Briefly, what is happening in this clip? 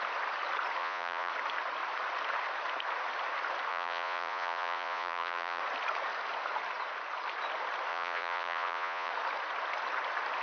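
Stream water running over rocks: a steady, even rush and babble that stays the same throughout.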